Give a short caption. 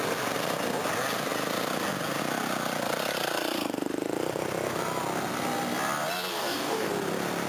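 Several off-road dirt bike engines revving as riders pass along a trail one after another, the engine pitch climbing and falling with each throttle change.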